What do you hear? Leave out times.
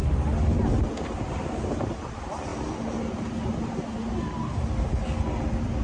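Wind buffeting the phone's microphone in gusts, over a steady low hum and city traffic.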